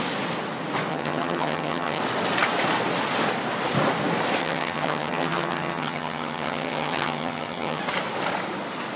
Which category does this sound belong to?
Soundscapes > Nature